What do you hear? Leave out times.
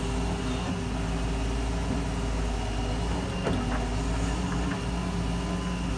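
Doosan hydraulic excavator's diesel engine running steadily as the arm and bucket dig into earth, with a couple of faint knocks.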